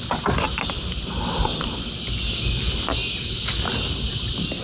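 Steady high-pitched insect chorus of crickets. A few sharp clicks and knocks sound in the first second and once more about three seconds in.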